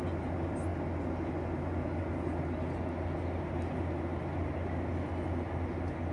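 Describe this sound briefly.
Steady airliner cabin noise in flight, the engines and airflow running with a strong low hum.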